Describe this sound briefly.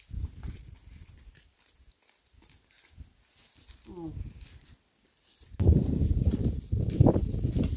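People talking, in speech the recogniser did not transcribe.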